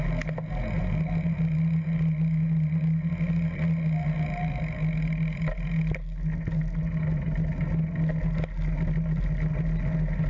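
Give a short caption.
Steady, loud rumble of wind and tyre noise on a bicycle riding over asphalt and gravel, with a constant low hum, picked up by a GoPro Hero 2 clamped to the seat post.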